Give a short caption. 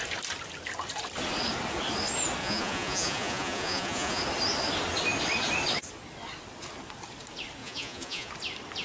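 Hands washing raw chicken pieces in a metal basin of water.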